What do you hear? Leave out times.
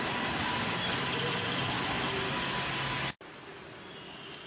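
KiHa 47 diesel railcar pulling out of the station.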